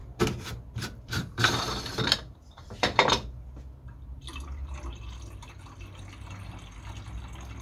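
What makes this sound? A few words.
pouring liquid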